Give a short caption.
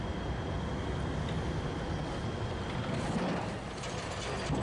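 Heavy wrecker's diesel engine running steadily under load while its boom winches pull an overturned garbage truck upright, with a steady high whine throughout.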